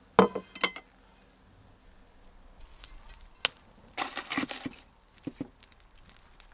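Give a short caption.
Kitchenware handling: a block of butter is slid off a china plate into an aluminium cooking pot.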